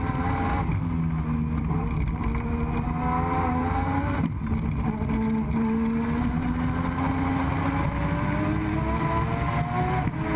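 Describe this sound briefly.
Turbocharged 20B three-rotor rotary engine of a Mazda RX-7 race car under hard acceleration, heard on board, its pitch climbing in each gear and dropping back at every gear change, over a heavy low rumble. The engine is running on reduced boost, about 8 psi instead of 15, after a boost loss.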